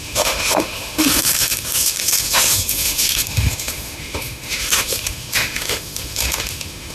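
Crinkly rustling with scattered sharp clicks and taps, starting about half a second in.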